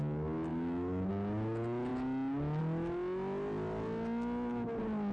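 Tuned Alfa Romeo GT engine and exhaust under hard acceleration. The note climbs in pitch, steps down at a gear change about halfway, climbs again, then falls away as the throttle is lifted near the end.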